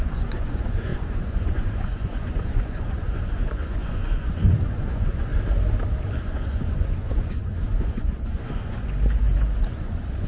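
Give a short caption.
Steady low rumble of outdoor background noise, with wind buffeting the microphone.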